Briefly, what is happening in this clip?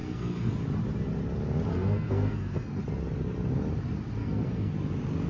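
Tuk-tuk engine running and revving in city traffic, heard from inside the open cab.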